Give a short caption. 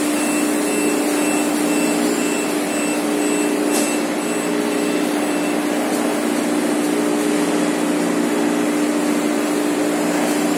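Steady hum and drone of factory machinery in a tissue-paper converting hall.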